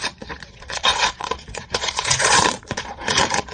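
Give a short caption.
Shiny foil wrapper of a Match Attax trading-card pack being torn open and crinkled in the hands.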